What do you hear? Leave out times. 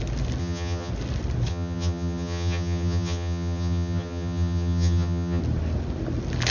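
Textured, bumpy slime being stretched and squeezed by hand: faint scattered crackles.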